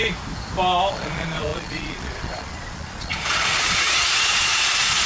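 A handheld power saw starts abruptly about three seconds in and runs at a steady pitch: a hissing motor noise with a faint high whine, as branches are cut in a tree. Faint voices come before it.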